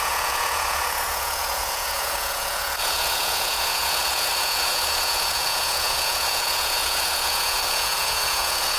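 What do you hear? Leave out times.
Philips Satinelle wet & dry epilator running, its rotating tweezer head making a steady mechanical whir.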